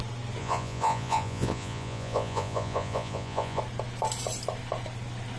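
Light metallic knocks, then a regular run of small clicks, about four or five a second, from a tin can being worked over a stainless-steel mixing bowl.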